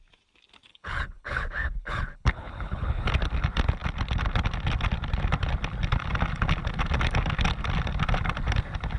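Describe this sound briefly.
Onboard sound of a radio-controlled rally car driving on rough, gritty asphalt, picked up by a camera mounted on its chassis: a loud, dense rumble and rattle of tyres and chassis over the grit.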